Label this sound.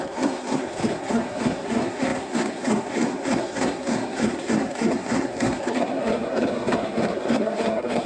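milling machine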